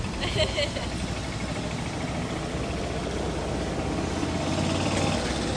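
Outdoor background sound: a low steady rumble with faint, indistinct voices, clearest about a second in.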